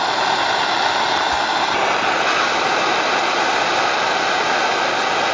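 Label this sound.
propane torch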